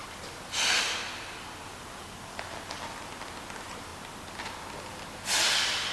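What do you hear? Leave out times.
A man's sharp, forceful exhalations under exertion during band-resisted barbell rollouts.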